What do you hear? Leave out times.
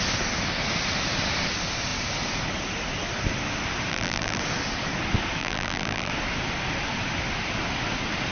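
Ouzoud Falls, a tall waterfall of several streams, pouring with a steady, even rush of falling water.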